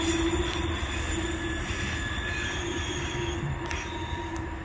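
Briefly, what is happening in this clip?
Steel wheels of a departing train of tank cars squealing on a curve over a low rolling rumble, the squeal fading as the cars move away.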